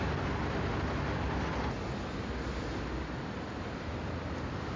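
City road traffic: a steady rumble of buses and cars passing, dropping a little in level about two seconds in.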